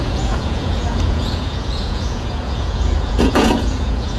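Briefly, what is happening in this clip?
Outdoor ambience.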